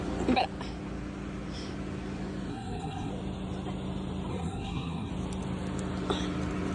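A steady low motor hum, with one brief short sound about half a second in.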